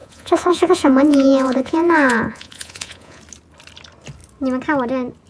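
Speech in two short stretches, with faint crinkling and crackling of white slime being stretched and pulled by hand in the gaps between.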